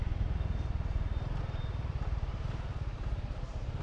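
Honda Biz motorcycle's single-cylinder four-stroke engine running with a steady low pulsing, getting slightly quieter as the bike slows.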